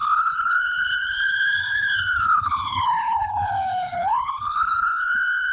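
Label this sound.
siren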